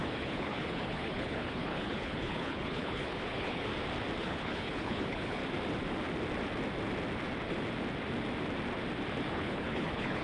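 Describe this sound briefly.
Loud, steady wind rush over the microphone of a handlebar-mounted camera on a road bike moving at speed, mixed with road noise from the tyres on asphalt.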